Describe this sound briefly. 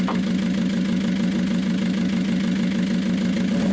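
Kia van's diesel engine run hard to simulate a runaway.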